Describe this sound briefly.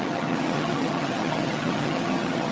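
Blower door fan running at a steady speed, an even rush of air with a constant hum of several tones, as it depressurizes the house to measure air leakage.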